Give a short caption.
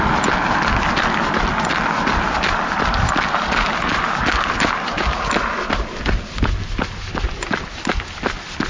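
A runner's footsteps on an asphalt road, a quick train of footfalls, with gusts of low wind rumble on the microphone.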